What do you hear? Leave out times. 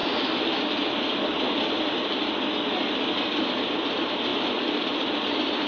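Steady road and engine noise heard inside a moving bus.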